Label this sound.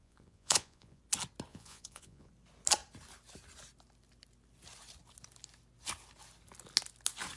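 slime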